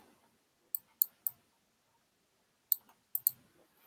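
Computer mouse clicks: about eight short, sharp clicks, some in quick pairs, with near silence between them.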